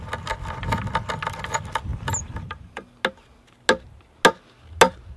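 A hand brace turning a 3/4-inch auger bit into a softwood timber: a dense run of creaks and rattling ticks. About halfway through this stops, and a 3/4-inch wooden dowel is driven into the bored hole with the poll of a carpenter's axe, about five sharp knocks roughly two a second.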